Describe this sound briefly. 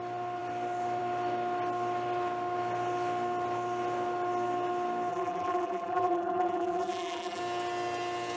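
Jointer running with a steady motor whine while boards are edge-jointed: two long passes over the cutterhead.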